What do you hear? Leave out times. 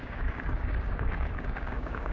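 Mountain bike tyres crackling over a rough gravel trail, with wind buffeting the camera microphone.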